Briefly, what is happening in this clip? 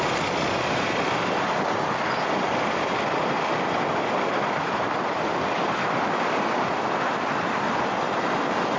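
Steady rush of wind and road noise from a motorcycle riding at speed on a highway, with wind blowing across the microphone.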